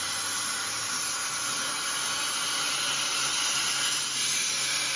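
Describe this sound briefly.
CNC plasma cutting torch cutting carbon steel plate: a steady, high hiss of the plasma arc and its air jet.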